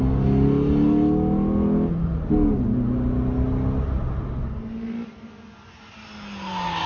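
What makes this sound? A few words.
car engine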